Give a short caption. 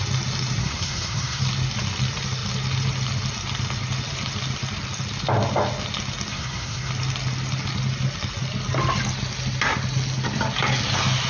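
Paneer and capsicum in sauce sizzling in a non-stick kadai over a steady low hum.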